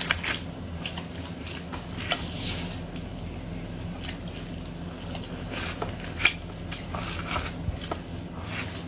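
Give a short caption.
A person biting into and chewing a roast poultry leg, close to the microphone: scattered short clicks and wet smacking and chewing noises over a steady low hum.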